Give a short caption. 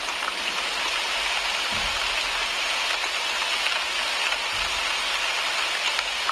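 Rain falling on a car windshield: a steady, even hiss of drops striking the glass, with a few brief low rumbles now and then.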